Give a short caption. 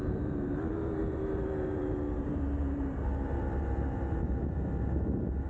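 Kawasaki Ninja 250R's parallel-twin engine with aftermarket headers and exhaust, running at steady high revs while ridden. Its pitch dips and climbs back several times as the throttle is eased and rolled on. Wind rumbles on the microphone.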